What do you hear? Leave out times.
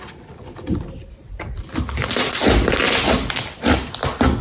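Hands squishing, squeezing and folding a large batch of glossy slime mixed with clay and foam beads: an irregular run of crackles, clicks and wet squelches.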